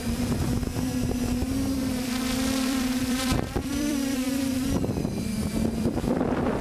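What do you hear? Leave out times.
Multirotor drone's electric motors and propellers buzzing steadily, heard from the camera mounted on the drone, with the pitch wavering and dipping now and then as the throttle changes, over a steady rushing noise.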